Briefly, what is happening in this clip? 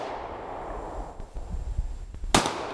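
FN Five-seveN pistol firing 5.7x28mm rounds.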